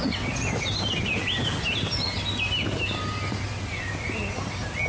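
Small birds chirping in the background, many short high calls coming thickest in the first three seconds and thinning out after, over a steady low hum of ambient noise.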